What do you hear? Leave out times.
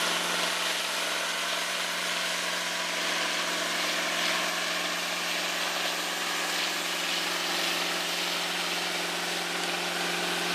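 Diesel engines of two Massey Ferguson four-wheel-drive tractors running steadily under load as they pull a 20-bottom plow through the soil.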